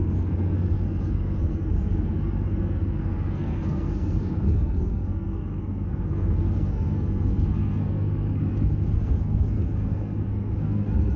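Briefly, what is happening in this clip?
Car driving at steady speed: a continuous low rumble of engine and tyre noise on the road.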